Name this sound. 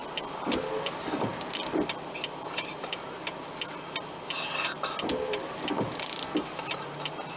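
windscreen wiper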